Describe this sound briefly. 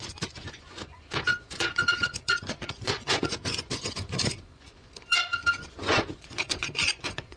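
A putty knife and a flat metal bar scraping caked dirt and crud off a Chevrolet lever-type shock absorber on a metal workbench. The strokes are irregular and scratchy, mixed with clicks as tool, part and clumps of dirt knock on the bench.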